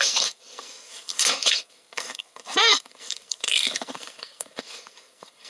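Handling noise of small plastic toys: a toy figure and a toy piece picked up, moved and set down on a rubber mat, in short, irregular scrapes and clicks.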